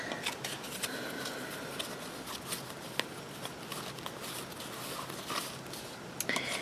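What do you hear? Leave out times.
Tarot cards handled and slid against one another in the hands, faint, with many light clicks and flicks of card on card.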